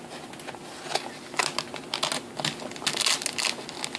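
Hands handling a leather iPad keyboard case while pressing the iPad into place in it: irregular scraping, rubbing and clicking noises, densest in the second half.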